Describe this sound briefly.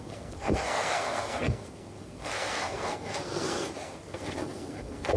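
Pizza dough being kneaded by hand on a wooden board: soft irregular thumps as the dough is pressed and pushed onto the wood, with stretches of rubbing and scraping of hands and dough over the floured board.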